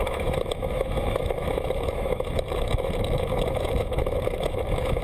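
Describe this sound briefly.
Loud, steady riding noise of a downhill mountain bike rolling over a dirt and gravel trail: tyre roar and rattling of the bike, picked up by a camera mounted on the handlebars.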